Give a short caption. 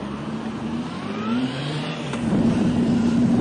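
Road traffic heard from a moving bicycle.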